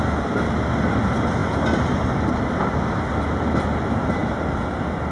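Train of empty freight flatcars rolling past, a steady rumble and clatter of wheels on rail.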